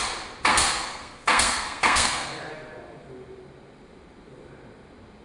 VTartsalon, Taipei - Exhibition layout
Exhibition layout, Construction, Sony PCM D50 + Soundman OKM II